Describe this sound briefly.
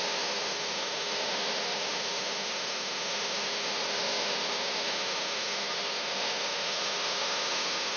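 Compressed-air spray gun hissing steadily as it atomises liquid into a fine mist, with an air compressor running underneath as a steady hum.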